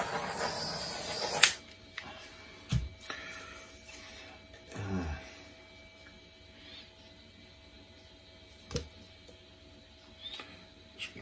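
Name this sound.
hairdryer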